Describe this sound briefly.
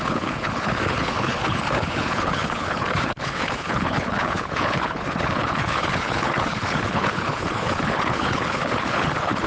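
Passenger bus driving on the road, heard from inside the cabin: steady engine and road noise with frequent small rattles and knocks.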